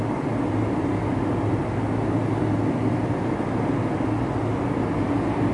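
Vacuum cleaner running steadily, a constant low hum under rushing air as it sucks at a hanging screen.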